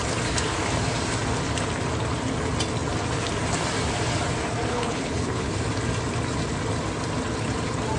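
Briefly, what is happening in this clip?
Mango talkari bubbling steadily in a pot on high heat as the last of its cooking water boils off, with a few faint clicks of a metal spoon against the pot.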